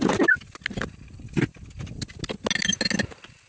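Steel parts and a spring-loaded metal clamp clinking and clanking as they are handled and fitted against a belt sander held in a vise; the sander is not yet running. A cluster of knocks comes at the start and another about two and a half seconds in.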